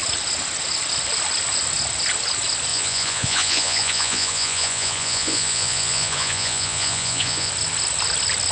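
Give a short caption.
Shallow stream water trickling and sloshing as someone wades slowly through it, with a few small splashes. Night insects chirr steadily at a high pitch over it.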